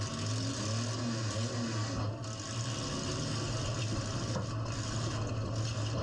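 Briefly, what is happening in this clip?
Demolition derby car's engine running loud at fairly steady revs as the car is driven, heard from inside its stripped-out cabin. The engine's steady low hum sits under a dense mechanical din.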